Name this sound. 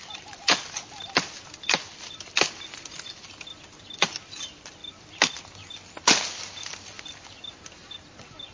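wood chopping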